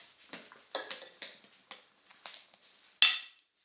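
Metal cake pans and a mixing bowl being handled: a few light knocks, then one sharp, ringing clink a little after three seconds in.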